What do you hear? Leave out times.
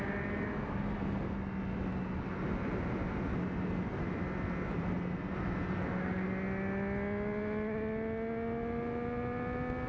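Motorcycle engine running at a steady highway cruise, heard from the rider's seat under a heavy rush of wind and road noise.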